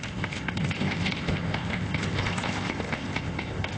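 Footsteps on dry, gritty ground: a quick, irregular run of small crunching ticks over a low background hum.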